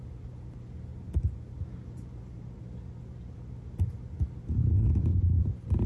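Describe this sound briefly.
Mostly a near-silent room with a few faint clicks.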